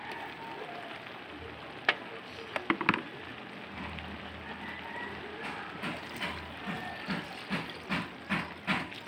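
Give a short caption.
Wooden spatula working water spinach in an aluminium wok over a steady hiss.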